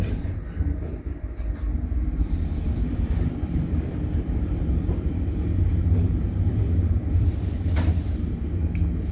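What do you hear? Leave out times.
Passenger lift car of a 2022 ZEMM lift travelling downward, heard from inside the cab: a steady low rumble and hum of travel, with a few faint clicks along the way.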